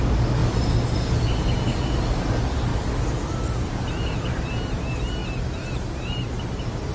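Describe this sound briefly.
Outdoor ambience soundtrack: birds chirping and trilling in short calls over a steady low rumble.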